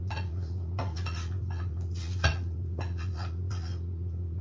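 A spoon scraping and clinking against a metal saucepan in irregular strokes as tomato sauce is spooned out, with one dull knock about two and a half seconds in, the loudest sound. A steady low hum runs underneath.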